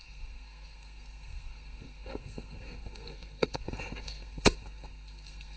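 Computer keyboard keystrokes: scattered clicks, two of them sharper and louder about three and a half and four and a half seconds in, over a steady low electrical hum.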